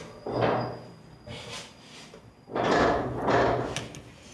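Handling knocks and scrapes as the opened phone and its parts are moved about on the work surface. There are three or four separate knocks, each fading over a fraction of a second, with two close together near the middle.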